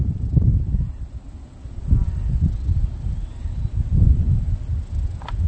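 Steady high-pitched insect buzzing from the trees, under uneven low rumbling of wind on the microphone. A single short rising chirp sounds about five seconds in.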